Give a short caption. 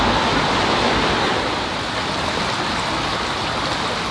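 Steady rushing noise with no clear single source.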